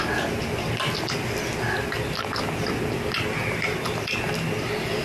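A child eating fried chicken drumsticks: chewing and biting, with a scatter of short sharp mouth clicks, the loudest a little after half a second in.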